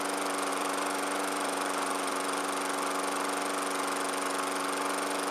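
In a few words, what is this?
lawn mower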